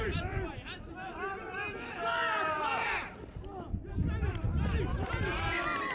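Rugby players and touchline spectators shouting and calling out, several distant voices overlapping throughout.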